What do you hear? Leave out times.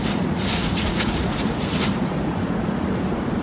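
A giant Alaskan malamute wading and stepping through a shallow creek.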